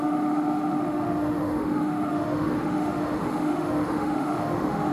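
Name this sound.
ambient noise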